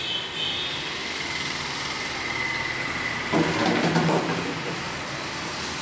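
Road traffic passing, a steady rushing noise with a brief louder rattling burst about three and a half seconds in.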